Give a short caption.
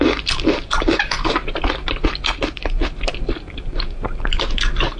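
Close-miked biting and chewing of braised pork belly, a dense, irregular run of quick mouth clicks and smacks.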